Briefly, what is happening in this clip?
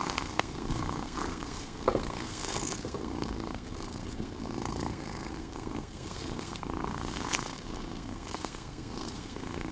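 Kitten purring steadily while being stroked and rubbed by hand, with a few short clicks and rustles of handling.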